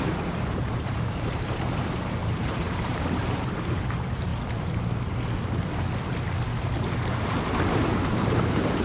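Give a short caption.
Sea water washing steadily with wind on the microphone, rising in louder washes a few times, over a faint low hum.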